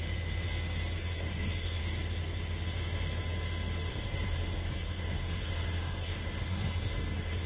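Steady low electrical mains hum with faint high steady tones and hiss, unchanging throughout.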